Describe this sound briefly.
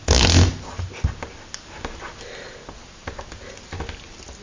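Noisy slime being pushed and squeezed into its plastic cup by fingers, trapped air squelching out in short fart-like pops. The pops come in clusters.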